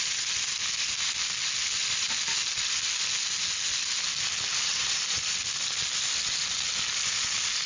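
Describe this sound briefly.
Minced meat sizzling loudly in hot oil in a cast-iron skillet, starting the moment it goes into the pan.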